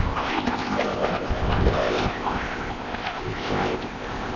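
Muddy pond water sloshing and splashing steadily as several people wade through it waist-deep and grope for fish by hand.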